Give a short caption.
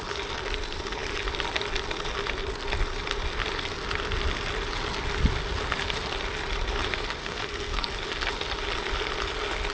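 Tyres rolling over a gravel track with wind on the microphone, a continuous rough rushing noise with a steady low hum under it.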